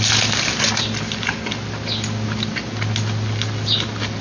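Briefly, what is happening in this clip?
A person quietly chewing a burrito.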